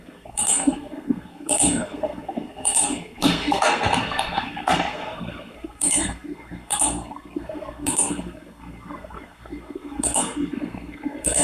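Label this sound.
computer mouse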